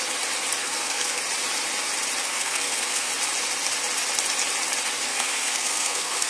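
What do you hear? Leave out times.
Shredded tongkol fish in a thick chili sauce simmering in a frying pan: a steady sizzle with fine crackling.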